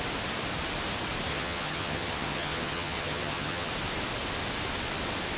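Steady white noise: an even, unbroken hiss, strongest at the high end.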